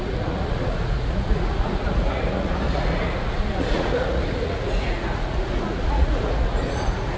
學甲公有市場, Xuejia Dist., Tainan City - Walking in the public market
Walking in the public market, Traditional market block, Traffic sound
Xuejia District, Jisheng Road, 106號公有市場, 15 May 2019